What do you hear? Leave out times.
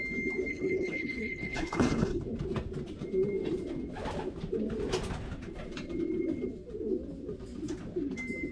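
Many racing pigeons cooing together inside a loft, a continuous low burbling.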